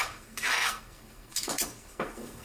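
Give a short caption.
Sealed cardboard trading-card boxes sliding and rubbing against one another as a stack is shuffled by hand.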